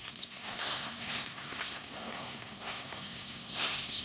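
Paper rustling and sliding on a drafting table as a sheet is laid over a plan, with a few sharp crackles early on, then a steady papery hiss in the second half.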